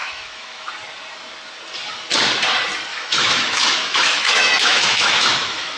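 A fast, irregular run of about a dozen sharp knocks over about three and a half seconds, starting a little before the middle: squash ball strikes off rackets and walls in a neighbouring court.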